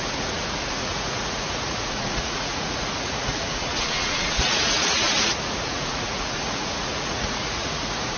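Analog television static from a channel gone off the air: a steady hiss, louder and brighter for about a second and a half in the middle, then dipping and cutting off shortly before the end.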